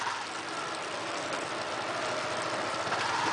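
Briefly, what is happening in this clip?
Yamaha FZ16's single-cylinder four-stroke engine running while riding, its pitch rising and falling several times with the throttle, over a steady rush of wind and road noise.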